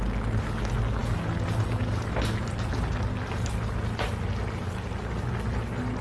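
A pot of gumbo simmering on the stove: a steady bubbling with a low hum under it. Two sharp clicks come a little under two seconds apart, near the middle.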